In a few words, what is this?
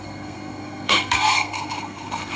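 spoon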